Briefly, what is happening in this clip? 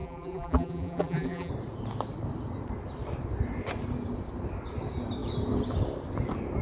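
Wind buffeting the microphone with a steady low rumble, and birds chirping now and then.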